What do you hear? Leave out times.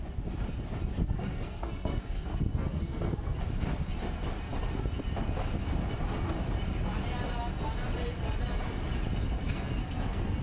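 Passenger train rolling slowly into a station, heard from an open coach door: a steady rumble and clatter of the wheels on the rails, with some wheel squeal.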